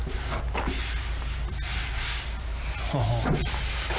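Plastic squeegee rubbing transfer tape down over vinyl lettering on a painted steel trailer body, in faint scraping strokes. A short murmur of a voice comes about three seconds in.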